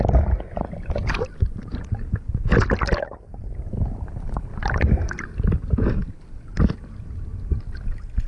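Water sloshing and gurgling around the diver's camera in a run of uneven bursts as it moves underwater and comes up through the surface. Near the end a speared amberjack splashes as it thrashes at the surface.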